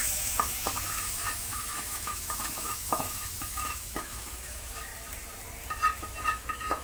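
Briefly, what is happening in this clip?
Spatula scraping and knocking against a metal frying pan and the rim of a steel pot as fried spice paste is scraped into the water, with scattered clinks throughout.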